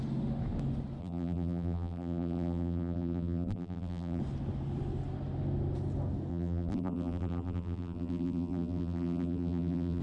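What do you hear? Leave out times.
Steady low hum of a pollock trawler's engine and deck hydraulics while the trawl net is hauled back aboard.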